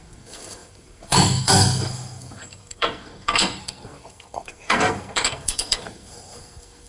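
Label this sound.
torque wrench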